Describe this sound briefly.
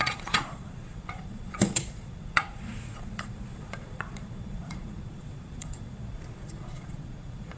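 Handling knocks and clicks as a salvaged sewing-machine motor with a homemade plastic fan is moved about and set down on the floor.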